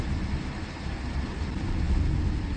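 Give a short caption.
Thunderstorm.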